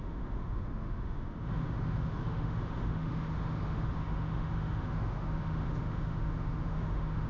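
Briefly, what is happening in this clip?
Interior cabin noise of a 1988 Mercedes 260E W124 (2.6-litre straight-six, automatic) cruising at steady speed: a steady drone heard from inside the car.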